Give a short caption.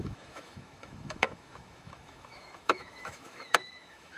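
Scattered sharp clicks and taps of a flathead screwdriver and fingers against the plastic push-pin retainers on top of a Jeep Wrangler JL's grille as they are pried up and pulled out.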